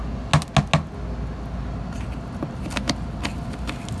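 A yellow plastic hand tool stirring and scraping through moist compost in a green plastic worm-bin tray: three sharp clicks close together about half a second in, then fainter scattered clicks and scrapes, over a low steady city hum.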